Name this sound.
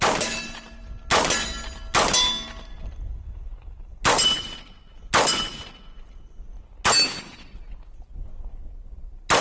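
rifle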